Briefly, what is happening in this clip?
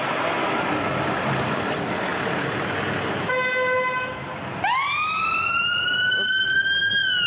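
Busy street traffic.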